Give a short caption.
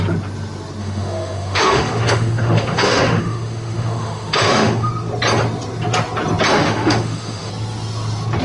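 Hitachi ZX130 crawler excavator's diesel engine running with a steady low hum, under irregular metallic clicks and knocks.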